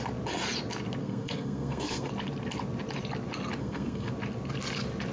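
Close-up mouth sounds of someone eating thick udon noodles: chewing and slurping, with many small wet clicks.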